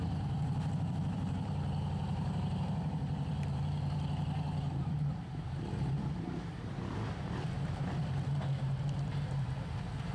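Rock crawler buggy's engine running under load as it climbs a steep muddy bank. It runs steadily for about five seconds, dips briefly, then picks up again less evenly as the front wheels climb the bank.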